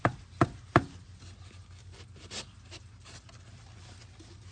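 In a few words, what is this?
wooden shims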